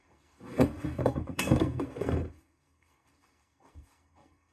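Loud rattling and clattering of kitchen things being handled out of view, lasting about two seconds from just over half a second in, followed by a faint knock near four seconds in.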